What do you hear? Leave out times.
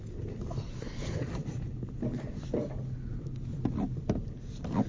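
Alpine coaster sled running along its steel rail track, its wheels rumbling with a low steady hum and frequent small rattles and clacks, with some wind on the microphone.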